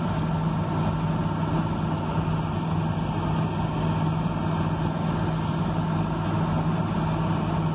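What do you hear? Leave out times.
CNG-fuelled New Flyer C40LF transit bus with a John Deere 6041H engine, running steadily at idle.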